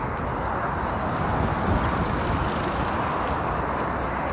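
Steady city-street traffic noise of cars going by, with a few faint high ticks around two seconds in.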